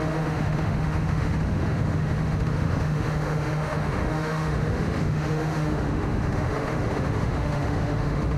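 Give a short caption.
A multirotor drone's electric motors and propellers humming steadily, heard from the camera mounted on the drone.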